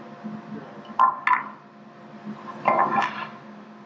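Block of zebra wood knocked and set down on a jointer's metal table and fence: two sharp clinks about a second in, then a longer clattering knock around three seconds, over a steady low hum.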